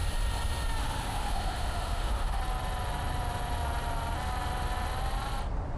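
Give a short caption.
DeWalt cordless drill running at slow speed.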